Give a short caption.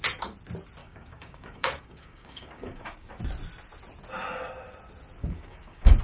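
Scattered clicks, knocks and a few heavier thumps of parts being handled and moved.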